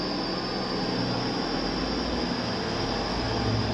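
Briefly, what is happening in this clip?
Mitsubishi Fuso dump truck's diesel engine labouring up a muddy slope, its low hum growing louder as the truck draws near, over a steady high-pitched drone.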